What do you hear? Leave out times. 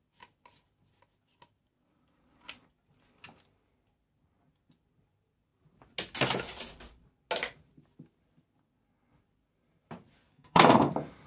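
Screwdriver clicking and scraping against the plastic housing of a Tefal Maestro steam iron as the shell is pried apart. Scattered small clicks.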